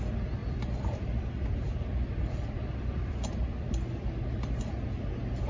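A few faint metal clicks of a T-handle hex key turning the intake manifold screws on an Echo two-stroke trimmer engine, over a steady low hum.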